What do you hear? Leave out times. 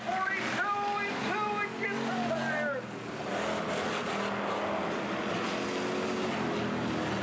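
Race car engines running at speed around a short oval track, loud and continuous, their pitch rising and falling as the cars accelerate down the straights and lift into the turns.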